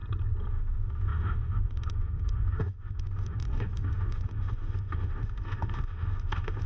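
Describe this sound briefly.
Steady wind rumble on the microphone of a camera mounted at the top of a sailing dinghy's mast, with scattered light clicks and knocks.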